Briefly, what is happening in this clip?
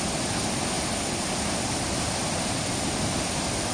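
Mountain stream rushing in whitewater cascades over boulders: a steady, even rush of water, its level stepping abruptly up or down a few times.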